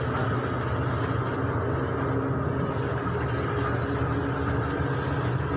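Bus engine running with a steady low drone, heard inside the passenger cabin.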